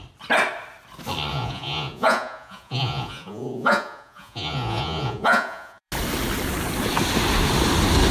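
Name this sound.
dog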